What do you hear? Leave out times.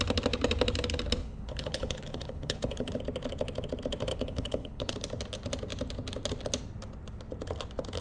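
Continuous fast typing on an HHKB Professional Classic with stock, unsilenced 45 g Topre switches: a quick stream of keystrokes with a rattly, loud keycap sound.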